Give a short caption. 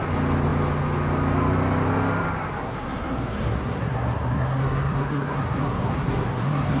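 Ford F-250 pickup engine revving under load in soft beach sand, its wheels spinning and throwing sand as it is towed out.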